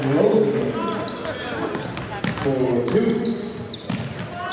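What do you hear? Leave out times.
Live basketball game in a gymnasium: a ball bouncing on the hardwood floor, short high sneaker squeaks, and players' and spectators' voices echoing in the hall.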